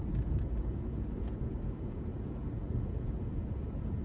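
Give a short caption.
Car interior noise while driving: a steady low rumble of engine and tyres on the road, heard from inside the cabin, with a few light clicks scattered through.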